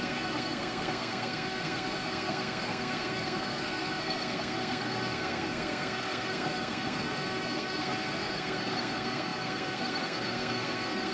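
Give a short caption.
Metal lathe running steadily as it spins a brass bushing, a constant machine whine of several held tones.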